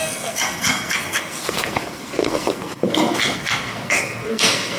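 Scattered light taps and rubbing as a toddler handles a microfibre cloth on a laminate floor, with a short breathy rush near the end.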